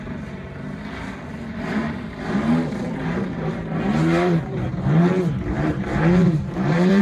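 Engine and propeller of a 2.7 m Pilot RC 330 SV aerobatic model airplane in flight. The pitch is fairly steady at first, then from about one and a half seconds in it swells up and down in repeated arcs, a little more than once a second, growing louder toward the end.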